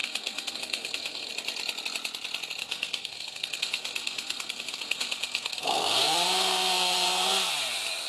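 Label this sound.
chainsaw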